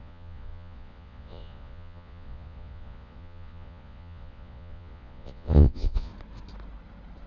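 A metal ladle stirring thick mutton keema gravy in a large aluminium pot, over a steady low hum. About five and a half seconds in comes a quick run of loud metal knocks as the ladle strikes the pot, followed by a few lighter taps.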